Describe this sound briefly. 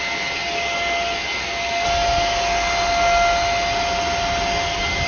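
Stick vacuum cleaner running steadily with a high motor whine as its floor head is pushed over ceramic tiles.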